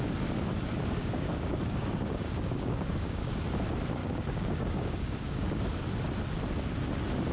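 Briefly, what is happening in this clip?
Steady low rumble of wind rushing over the microphone and tyre noise from a car driving at a constant speed on an asphalt road, with no breaks or changes.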